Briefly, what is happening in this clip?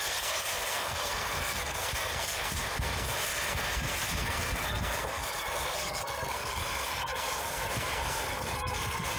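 A Bell 206 JetRanger helicopter flying low and manoeuvring: a steady engine and rotor whine whose pitch slowly rises and falls as it moves about. Gusts of wind rumble on the microphone.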